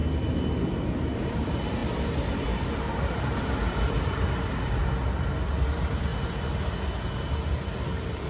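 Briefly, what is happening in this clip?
Kawasaki M8 electric multiple-unit commuter train rolling along the platform and slowing to a stop.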